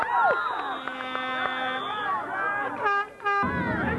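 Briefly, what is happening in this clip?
Spectators shouting and cheering.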